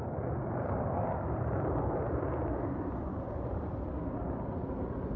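Jet engine noise from Blue Angels display jets passing overhead, a steady rushing rumble that swells to its loudest about one and a half seconds in, then eases slightly.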